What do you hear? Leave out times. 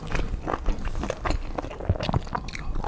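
Close-miked eating sounds: biting into and chewing pan-fried stuffed buns, with wet smacking and light crunching.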